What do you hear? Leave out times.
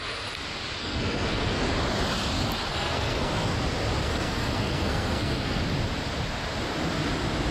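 Waterfall rushing in a steady roar of falling water.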